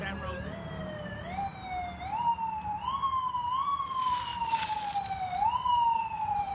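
A siren wailing, its pitch rising quickly and falling slowly over and over. About three and a half seconds in, a short splash of ice water is poured from a bucket over a person.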